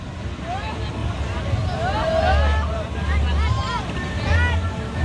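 Deep bass from a horeg sound-system rig's speakers, coming in uneven heavy pulses, under a crowd's shouting voices.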